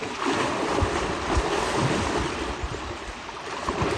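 Water sloshing and splashing as African elephants wallow and roll in a dam, with low wind rumble on the microphone.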